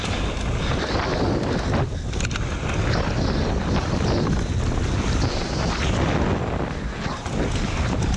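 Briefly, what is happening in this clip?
Wind rushing over the camera microphone at riding speed, with the rumble and rattle of a downhill mountain bike's tyres and frame over rough ground and a wooden slatted boardwalk, and scattered knocks from the bumps.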